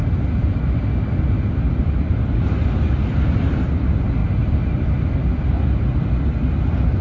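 Kyushu Shinkansen 800 series train running at speed, heard from inside the cabin: a steady, loud low rumble and rush. About three seconds in there is a brief rise in hiss as another train passes alongside. Near the end the sound drops suddenly to a quieter level.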